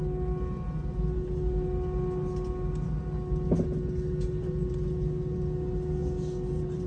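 Airbus A319's IAE V2500 turbofan engines heard from inside the cabin: a steady engine hum holding one constant tone over a deep rumble. A single short knock comes about halfway through.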